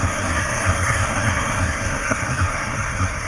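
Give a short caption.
Motorcycle running steadily while riding over a gravel road, with a low engine rumble under a broad rush of wind and road noise.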